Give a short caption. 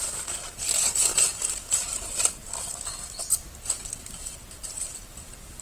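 Aluminium foil crinkling and rustling in irregular bursts as a foil-wrapped baked sweet potato is handled and unwrapped.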